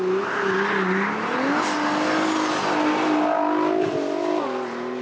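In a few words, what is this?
car engine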